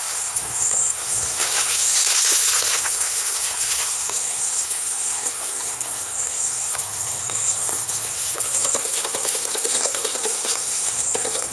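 Outdoor field ambience with light rustling and patter from German Shepherds running through grass, under a high chirp that repeats in short pulses.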